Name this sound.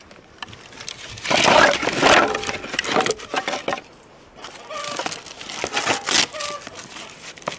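chicken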